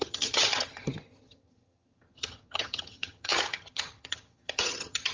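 Foil wrapper of a Kinder Joy egg being torn and peeled off by hand, crackling in three bursts with a short quiet gap about one and a half seconds in.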